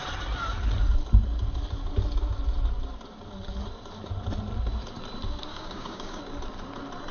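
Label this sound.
RC car motor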